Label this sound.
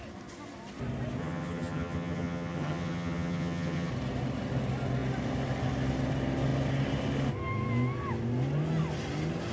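engine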